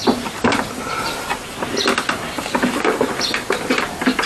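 Hands handling a Philips portable record player's plastic case: scattered clicks, knocks and light scrapes as its catches are worked, without the lid coming open.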